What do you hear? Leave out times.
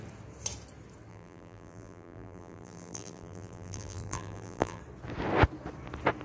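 A hand mixing and squeezing ragi flour dough in a metal bowl, with scattered small clinks and taps against the bowl.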